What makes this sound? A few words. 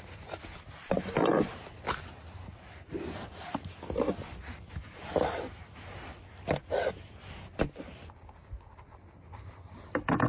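sizzling pan, knife chopping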